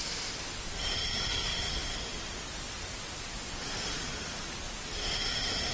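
A woman breathing slowly and softly, with four breath sounds of about a second each.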